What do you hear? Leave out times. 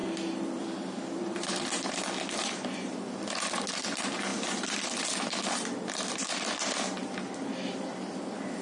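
A plastic fertiliser packet crinkling as it is squeezed and shaken to tip bio mix into a tub of soil, in about five bouts with quiet between.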